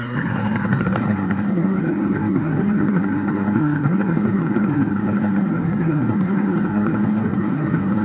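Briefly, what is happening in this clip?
Kohler 295 two-stroke engine of a 1974 John Deere 300 snowmobile running.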